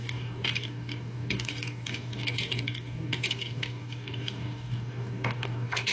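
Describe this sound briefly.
Light clicks and taps of small die-cast metal toy cars being handled against a plastic blister tray.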